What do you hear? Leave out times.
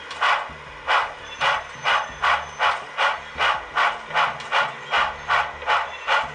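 Sound decoder in an HO-scale steam locomotive, heard through the model's speaker, playing steam exhaust chuffs as the engine pulls away from a stop.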